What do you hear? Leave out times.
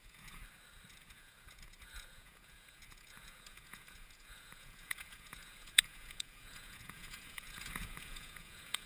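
Mountain bike descending a gravel and dirt trail: tyres crunching over stones, with the chain and frame rattling and knocking over bumps.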